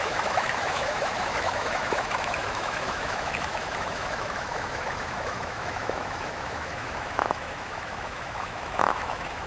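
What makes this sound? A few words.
stream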